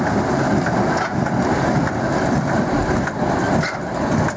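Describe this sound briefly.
A John Deere small square baler and a bale stacker running behind a tractor.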